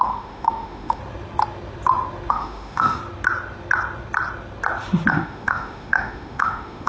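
A steady run of short, sharp clicks, a little over two a second, with a brief low hum about five seconds in.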